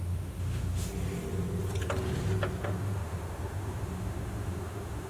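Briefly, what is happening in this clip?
Steady low background hum.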